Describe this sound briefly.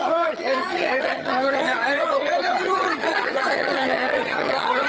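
A crowd of many voices talking over one another at once, a dense, continuous babble with no single speaker standing out.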